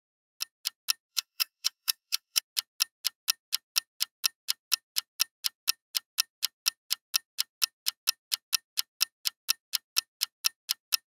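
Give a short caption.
Clock ticking.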